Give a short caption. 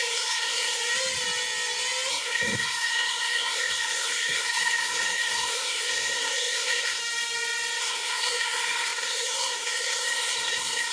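Coaxial drone's motors and propellers whining steadily in a hover.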